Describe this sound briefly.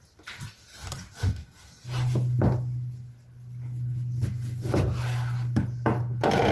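Kitchen knife cutting raw chicken thighs on a wooden cutting board: scattered knocks of the blade on the board.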